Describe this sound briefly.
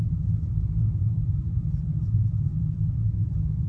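Steady low hum underneath, with soft scratchy brush sounds.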